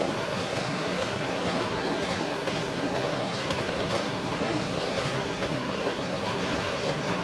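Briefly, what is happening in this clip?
CSX freight train of autorack cars passing.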